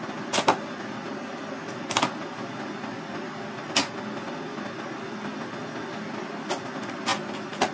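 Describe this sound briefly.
Chef's knife cutting through crab leg shells on a plastic cutting board.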